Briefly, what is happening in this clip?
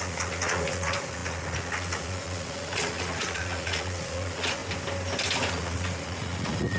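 Komatsu long-arm hydraulic excavator running steadily under load while its bucket scrapes and smooths an earth slope, with scattered knocks of soil and stone.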